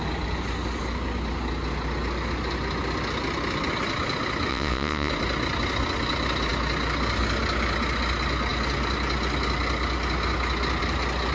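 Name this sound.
truck engine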